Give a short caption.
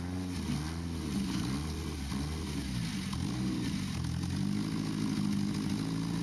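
Lifted Isuzu Trooper's engine under load as it climbs onto a junked car, revving up and down several times.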